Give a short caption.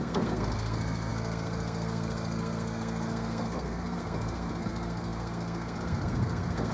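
John Deere 410D backhoe's diesel engine running while the backhoe boom is worked on its hydraulics.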